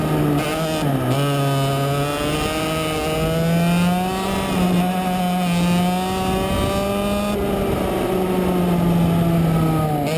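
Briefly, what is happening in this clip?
100cc two-stroke racing kart engine heard from on board, revs rising and falling through a series of corners.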